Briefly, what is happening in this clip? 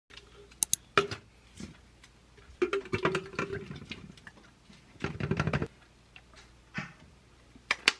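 Kitchen prep sounds around a plastic blender bottle: frozen blueberries dropping in.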